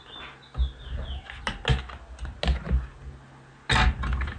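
Blu-ray discs clicking off the hubs of a steelbook's clear plastic disc tray, then the tray being handled. There are several sharp plastic clicks, with the loudest clack about four seconds in.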